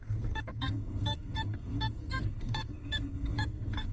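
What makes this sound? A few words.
metal detector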